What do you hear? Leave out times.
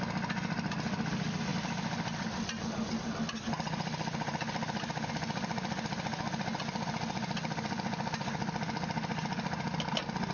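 Eggs and chopped green onion frying in oil on a large flat iron griddle, sizzling steadily.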